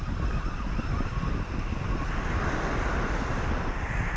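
Wind buffeting the microphone in a heavy, uneven rumble, with waves washing over a pebble beach, the wash swelling about three seconds in.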